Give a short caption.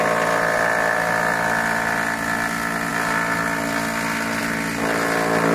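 Industrial drum wood chipper running steadily with a loud machine hum, chipping wood scraps as they are fed in on its conveyor.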